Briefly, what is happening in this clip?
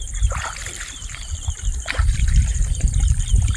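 Footsteps wading through shallow marsh water, sloshing and splashing.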